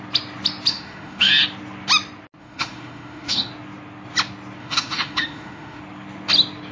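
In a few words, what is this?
sunbird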